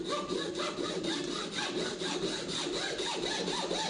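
Hand saw cutting a kerf lengthwise into the end of a hardwood axe handle, in quick, even back-and-forth strokes. This is the slot that will take the wedge that spreads the handle tight in the hatchet head's eye.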